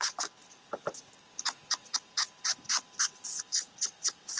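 A round ink blending tool dabbed repeatedly against the edge of a piece of paper to ink it, giving a quick string of soft papery taps about four a second, with a short pause about a second in.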